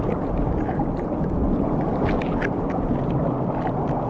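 Humphead parrotfish biting coral and rock: faint scattered clicks and crunches over a steady low underwater rumble.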